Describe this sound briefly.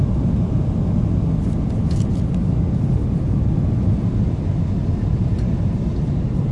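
Steady low roar of a Boeing 777-300ER's cabin in flight, the airflow and GE90 engines heard from an economy seat, with a few faint clicks.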